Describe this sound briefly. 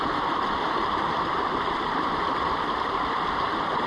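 Small stream running over a riffle, a steady rushing babble of water.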